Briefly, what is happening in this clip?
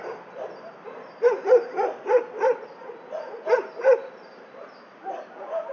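Many dogs barking and yapping in an animal shelter's kennels.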